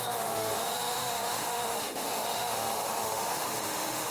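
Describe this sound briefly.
Chainsaw cutting through a log on a sawbuck, its engine pitch wavering up and down under load, with two brief dips as it eases off. Before it starts there are a few light knocks.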